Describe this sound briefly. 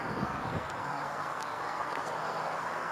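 Underfloor diesel engine of a first-generation diesel multiple unit running with a low, steady hum as the railcar moves slowly along the track. Birds chirp now and then.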